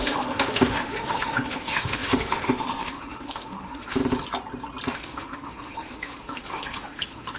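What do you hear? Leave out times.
Kitchen tap running into a pot while hands rinse and rub raw chicken pieces under the stream, with irregular splashes and water handling.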